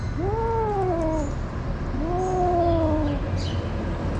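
A cat giving two long, drawn-out calls, each about a second, rising and then falling in pitch: warning calls in a stand-off between cats.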